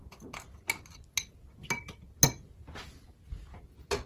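A metal spoon stirring a honey and orange juice mixture in a glass bowl, clinking against the glass in short, irregular taps, with a louder scrape near the end.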